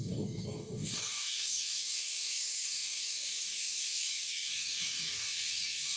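Loud, steady hiss of compressed air venting in the cab of an RGE-20 diesel locomotive, typical of the air brake being applied. It starts suddenly about a second in over the engine rumble and cuts off sharply after some six seconds.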